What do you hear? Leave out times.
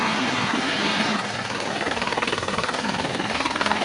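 Eurocopter Fennec military helicopter flying low: steady rotor and turbine noise with a thin high whine.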